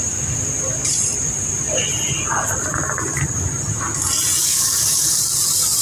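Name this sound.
roasting pan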